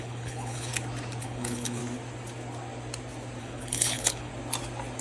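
Soft clicks and rustling of a nail polish strip being peeled off its paper backing card and pressed onto a fingernail, with a brief rustle about four seconds in. A steady low hum runs underneath.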